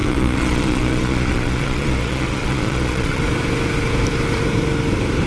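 Motorcycle engine running steadily at cruising speed, with wind noise over a helmet-mounted mic.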